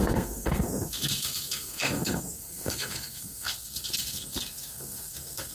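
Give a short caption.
Oxy-acetylene welding torch hissing steadily as filler rod is melted into a seam on a steel car trunk lid, with irregular crackles and pops from the weld puddle.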